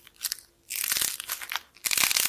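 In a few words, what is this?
clay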